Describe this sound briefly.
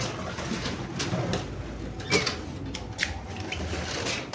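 Budgerigars chirping in a breeding cage, with scattered knocks and scrapes as the cage's wooden cover board is handled.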